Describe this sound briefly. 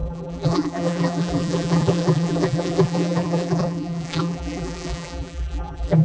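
A metal ladle scrapes and stirs around a black iron wok while sauce-coated battered prawns, onions and capsicum sizzle in it. There are two long bouts of busy scraping with a short lull between them.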